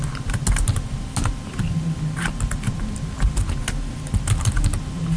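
Computer keyboard typing: faint, slow, irregular keystrokes as a short text command is typed.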